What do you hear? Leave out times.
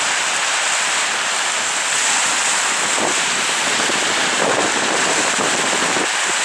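Wind and breaking surf in a rough sea.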